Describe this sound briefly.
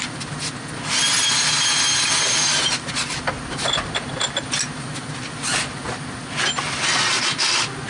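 Vertical milling machine's end mill cutting a small flat on a 1018 cold-rolled steel stop.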